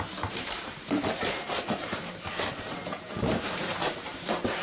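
Cardboard shipping box being opened by hand: packing tape pulled and flaps folded back. It makes a run of scrapes and rustles, with a sharper knock about three and a half seconds in.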